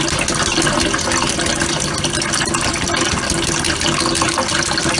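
Kitchen faucet running steadily into a plastic bowl in the sink, with scattered small clicks over the flow.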